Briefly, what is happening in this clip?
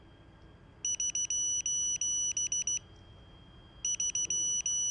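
Vortex 250 Pro quadcopter's motors whining.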